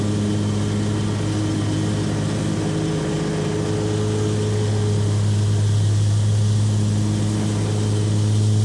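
Zero-turn riding mower's engine running steadily with the blades engaged while mowing, a steady low hum at a constant pitch that gets a little louder about halfway through.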